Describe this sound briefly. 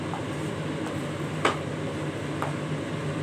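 Wooden spatula stirring thick ragi halwa in a non-stick pan, with a few light knocks against the pan scattered through, over a steady mechanical hum.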